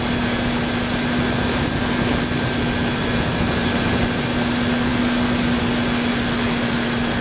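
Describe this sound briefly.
RC park flyer's electric motor and propeller running steadily in flight, picked up close by the onboard camera with wind rushing past.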